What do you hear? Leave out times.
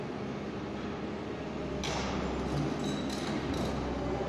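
Tracked excavator's diesel engine and hydraulics running steadily in an enclosed hall, with a wavering hydraulic whine, while loading soil into a steel tipper body.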